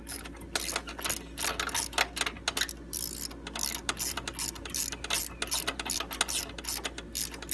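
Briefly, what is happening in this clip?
Hand ratchet clicking in quick, irregular runs as its pawl skips on each back-swing, driving a socket to thread a new spark plug into a Kawasaki mower engine.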